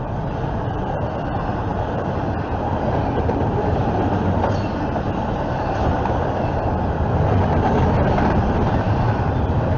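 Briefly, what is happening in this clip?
Intermodal freight train's double-stack container cars and trailer-on-flatcar cars rolling past at speed: a loud, steady rumble of steel wheels on rail.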